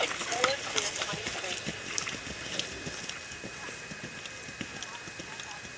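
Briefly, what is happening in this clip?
Horse's hoofbeats on grass as it sets off at speed and moves away.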